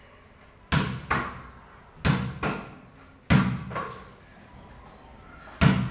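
A netball thrown repeatedly against a breeze-block wall: four times a sharp smack is followed by a second thump less than half a second later, each ringing out in a bare concrete room.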